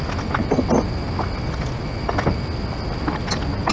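A handful of light knocks and clicks from the MaxxHaul hitch-mounted crane and the generator hanging from its chain as the boom is swung in over the truck bed, the sharpest about two seconds in.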